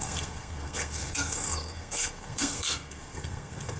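Flat metal spatula scraping and knocking against a stainless steel kadhai as wet grated bottle-gourd halwa is stirred, about five sharp strokes between one and three seconds in, over a steady low hum.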